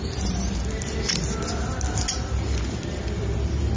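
Old rusty scissors snipping through a folded plastic carry bag: two sharp snips about a second apart.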